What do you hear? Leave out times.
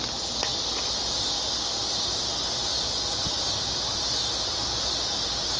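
A steady chorus of insects chirring in high pitch.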